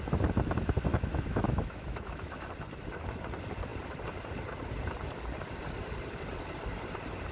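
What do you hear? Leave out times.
A car driving along, its engine and road noise steady, with some wind.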